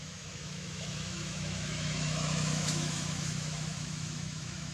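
A motor vehicle driving past, its sound swelling to a peak about halfway through and then fading, over a steady low hum.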